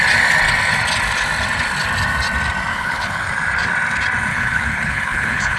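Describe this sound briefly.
Radio-controlled model truck driving past and away.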